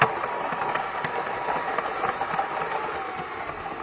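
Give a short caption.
Piko G-scale model train running on brass track, heard close up: a steady electric-motor whine with rattling wheel and gear noise and a few sharp clicks.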